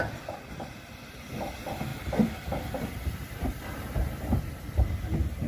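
Metre-gauge Harz steam locomotive 99 7245-6, a 2-10-2 tank engine, rolling slowly with steam hissing from its cylinder drain cocks. There is a loud short hiss just after the start, and scattered knocks and a low rumble from the wheels and running gear on the rails.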